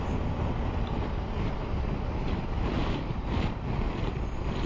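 Wind rushing over the microphone of a motorcycle riding at road speed, with the engine and tyre noise running steadily beneath it.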